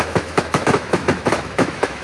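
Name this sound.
fireworks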